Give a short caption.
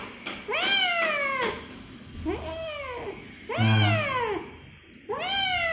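Kitten meowing repeatedly.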